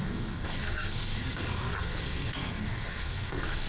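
Steel spoon stirring and scraping diced brinjal frying in a kadhai, with a few sharp clinks of the spoon against the pan over a steady sizzle.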